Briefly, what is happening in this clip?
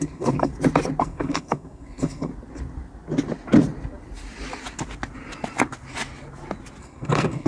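Irregular clicks and knocks of plastic and metal parts being handled on a Makita DLM330SM cordless lawnmower's folding handle and its pivot clamps.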